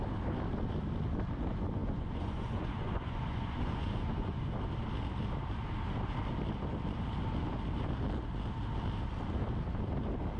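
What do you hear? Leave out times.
Wind rushing over a GoPro's microphone as a bicycle is ridden at race speed, a steady heavy rumble with a thin steady whine underneath.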